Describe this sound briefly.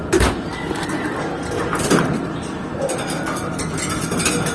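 Birds moving about in a wire aviary: a starling's hops and wing flutters on the perches and cage floor, with scattered knocks on the wire and perches.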